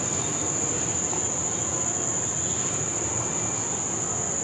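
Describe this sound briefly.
Crickets trilling continuously: one steady, unbroken high-pitched tone.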